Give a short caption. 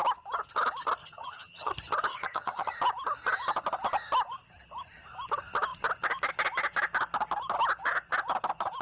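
White-breasted waterhen calls.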